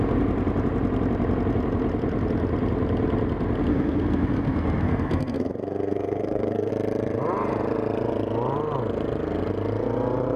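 Kawasaki ZX-9R sport bike's inline-four engine heard from the rider's helmet camera, with wind rush on the microphone while cruising. About halfway through, the wind drops away and the engine settles to a lower, steadier note as the bike slows in traffic, with a couple of brief rises and falls in pitch.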